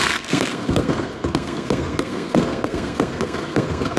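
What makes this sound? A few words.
fireworks cake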